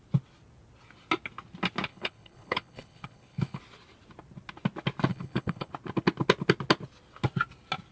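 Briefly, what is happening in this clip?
Wooden puzzle box with tilt latches being tilted and turned in the hands: a string of irregular small clicks and light wooden knocks.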